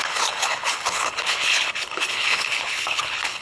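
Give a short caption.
A creased sheet of origami paper crinkling and crackling as hands collapse and twist it along its folds. Many small, irregular snaps and rustles run on without a pause.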